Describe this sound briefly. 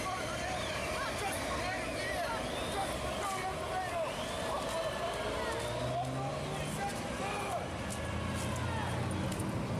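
Police motorcycles and patrol cars pulling away and riding past in a column, their engines running steadily.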